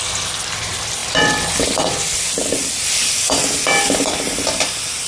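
Sliced onions sizzling in hot oil in a wide metal pan. From about a second in, a metal slotted spoon stirs them and clinks against the pan several times, each clink ringing briefly.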